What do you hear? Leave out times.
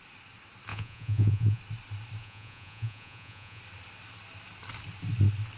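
Battered tofu pieces deep-frying in a saucepan of hot oil: a steady sizzling hiss of bubbling oil. A few low thumps break in.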